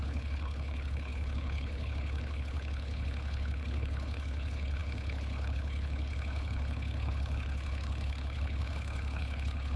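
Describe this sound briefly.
BM Volvo 350 tractor engine running steadily at idle, powering the hydraulics of its mounted timber crane.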